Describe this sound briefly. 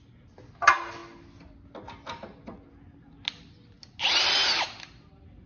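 Kobalt 24V cordless drill working into a wooden board.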